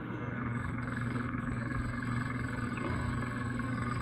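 A steady low hum with faint even hiss: background noise from an open microphone on a Zoom video call.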